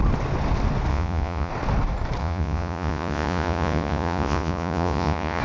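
Wooden roller coaster train running at speed along its track, a continuous rumble and clatter heard from a seat on the train.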